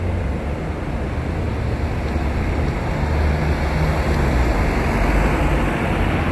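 Street traffic: a steady low rumble that swells as a car drives past through the junction about four and a half seconds in.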